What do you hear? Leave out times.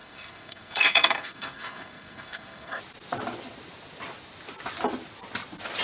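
Things being handled and set down on a wooden workbench.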